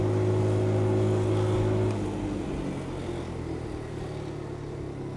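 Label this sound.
vehicle engine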